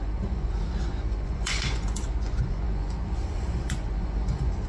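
Plastic wall plugs being pushed by hand into freshly drilled holes in a plaster wall: a few sharp clicks and taps, the loudest a double click about one and a half seconds in, over a faint steady hum.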